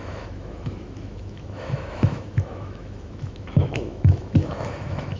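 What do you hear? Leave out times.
A bare hand mixing rice into chicken curry on a steel plate.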